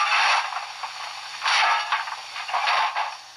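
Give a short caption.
ESU LokSound V4.0 sound decoder in a Märklin BR 39 model steam locomotive, playing steam hissing through its small speaker: a steady hiss.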